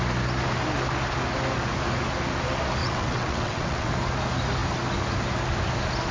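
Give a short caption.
A steady low hum over a faint, even background noise.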